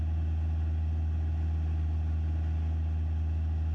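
Cessna 172SP's four-cylinder Lycoming IO-360 engine and propeller at steady cruise power, a constant low drone heard inside the cabin.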